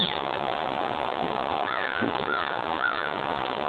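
A bird calling: a brief high call at the start, then three short calls about half a second apart.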